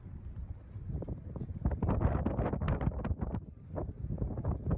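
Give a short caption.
Wind buffeting the microphone over the low, steady rumble of a boat's engine.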